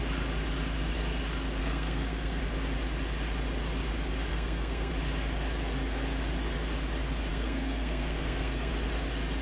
The temperature was just above freezing and the sun cracked through the clouds. The sounds of traffic, construction, and the noon bell of the Haas building are present.